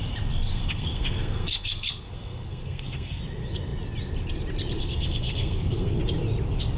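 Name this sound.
songbird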